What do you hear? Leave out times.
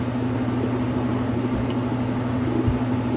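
Steady low mechanical hum at one unchanging pitch.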